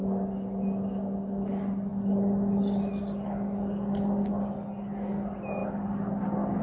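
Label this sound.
airplane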